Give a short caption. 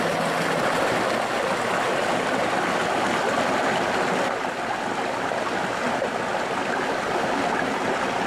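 Shallow forest stream running over stones: a steady rush of water.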